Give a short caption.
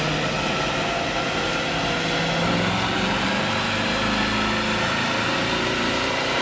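2014 Chevy SS's 6.2-litre LS3 V8, supercharged by a Heartbeat TVS2300 blower and breathing through the factory manifolds and exhaust, run hard on a chassis dyno: a loud, steady engine note whose pitch climbs slowly over a long pull.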